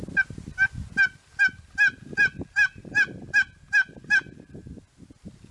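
A wild turkey yelping: a series of about twelve evenly spaced yelps, roughly two and a half a second, ending about four seconds in.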